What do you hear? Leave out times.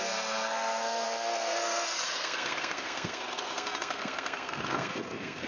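Petrol string trimmer engine being pull-started.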